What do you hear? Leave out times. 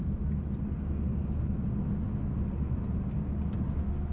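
MAN TGX truck's diesel engine droning steadily with road noise inside the cab while cruising, with faint scattered clicks and rattles.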